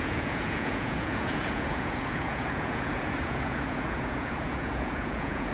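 Steady road traffic noise: cars driving along a busy city avenue, an even, continuous rushing sound with no siren in it.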